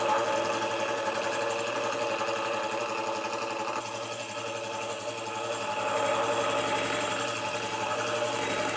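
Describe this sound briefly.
Milling machine running, its disc-shaped involute gear cutter cutting a tooth to full depth in a 21-tooth gear blank held on a dividing head.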